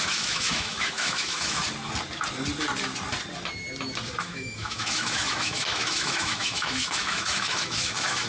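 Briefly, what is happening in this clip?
Battery-powered Cat's Meow toy running: its motor whirs and the wand scrapes and ticks under the fabric cover. The sound stops briefly a few times.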